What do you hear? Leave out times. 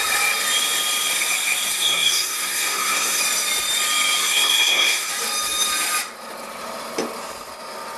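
Bandsaw cutting a piece of she oak limb, in two long passes with a short break and a few knocks between them; a steady cutting noise with a high whine.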